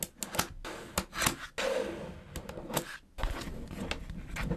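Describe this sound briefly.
Small neodymium magnet balls clicking and snapping together as they are pressed into place by hand, in quick, irregular clicks.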